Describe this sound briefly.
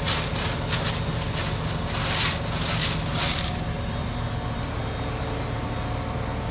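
Tractor engine running steadily at the corn planter, a constant low hum.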